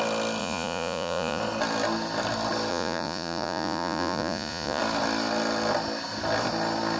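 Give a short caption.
Bench electric motor with a drill chuck on its shaft running steadily, its bit boring holes into a wooden bird-cage hoop; the bit bites into the wood several times over the steady hum of the motor.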